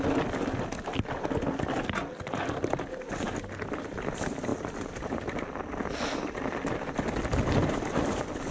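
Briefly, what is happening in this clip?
Electric mountain bike ridden over a rough trail: continuous tyre noise on dirt and stones with frequent rattles and knocks.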